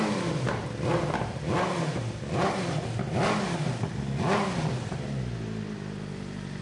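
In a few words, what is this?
motorcycle engine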